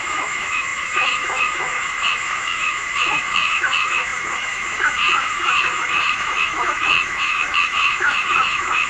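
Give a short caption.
A night-time chorus of calling animals.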